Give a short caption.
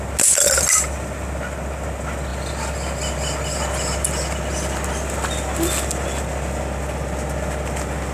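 A glass bottle shattering as a 5.5 mm air-rifle pellet hits it.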